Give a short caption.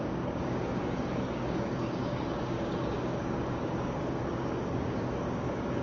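Steady low hum and hiss of outdoor background noise.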